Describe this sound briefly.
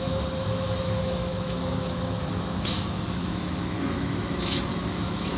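Automatic car wash heard from inside the car: water and the wash's cloth strips washing over the windshield, with the wash machinery running in a steady low hum.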